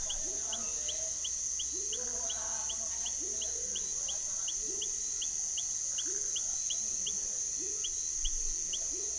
Trabalho realizado para a disciplina de Sonorização I - Marina Mapurunga - UFRB.
Flora Braga